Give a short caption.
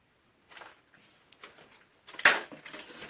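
Small cardboard candy boxes and packaging being handled and put into a cardboard box: irregular rustling and light clattering.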